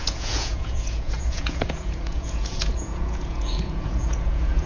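Close-miked mukbang eating sounds: chewing and wet lip smacks, with many small sticky clicks as roasted chicken is pulled apart and eaten by hand. A short hissing burst comes about half a second in.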